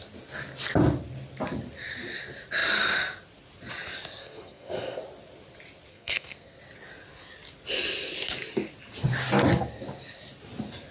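A girl with her hands tied, taking puffed fuchka (pani puri) shells up in her mouth: short noisy breaths and mouth sounds broken by a few sharp knocks, the loudest about a second in.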